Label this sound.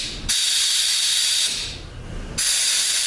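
compressed air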